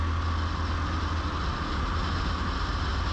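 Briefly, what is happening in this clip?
Go-kart engine running steadily at racing speed, heard close up from the kart itself.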